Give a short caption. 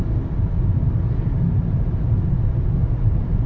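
Steady low rumble of road and engine noise heard inside a moving car's cabin while cruising.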